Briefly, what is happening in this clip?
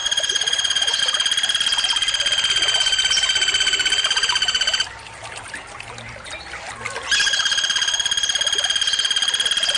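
Flameback woodpecker calling.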